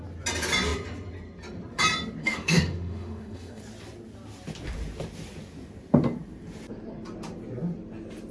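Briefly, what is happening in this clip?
Wine glasses and tableware clinking and knocking on a wooden barrel top.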